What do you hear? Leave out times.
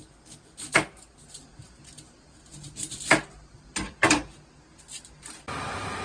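Kitchen prep sounds: a handful of sharp knocks of vegetables and a knife being handled on a wooden cutting board and counter, with light paper-bag rustling between them.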